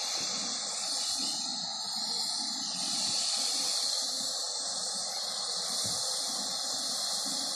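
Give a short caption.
Steam hissing steadily from a meths-fired Gauge 3 live steam model of a Stanier 8F locomotive.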